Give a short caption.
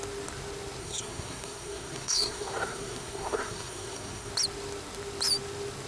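Common kingfishers in the nest burrow giving four short, sharp, high squeaky calls, with softer, lower chirps between them.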